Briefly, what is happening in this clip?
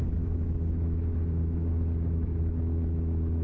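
Touring motorcycle engine running at a steady cruise, with wind and road noise, heard from the rider's seat.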